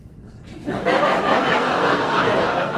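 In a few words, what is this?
audience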